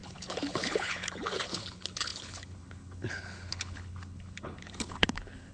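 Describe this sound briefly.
Water splashing and sloshing at the side of a kayak as a small hooked snook is reeled in.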